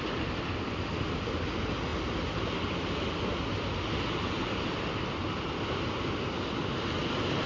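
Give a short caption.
Surf breaking and washing up the beach throughout.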